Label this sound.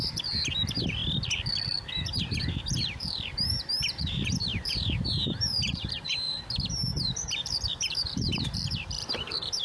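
bird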